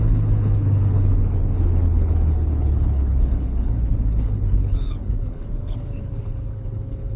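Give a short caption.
Inside the cabin of a 1985 Mazda RX-7 GSL-SE: the 13B rotary engine and road noise at highway speed.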